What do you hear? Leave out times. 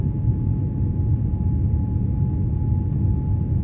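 Jet airliner cabin noise heard from a window seat in flight: a steady low rush of engines and airflow, with a thin constant whine above it.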